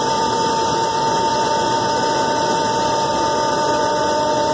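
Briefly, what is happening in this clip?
Komo VR510 Mach 1 CNC router spindle running and its cutter routing grooves in a white plastic sheet.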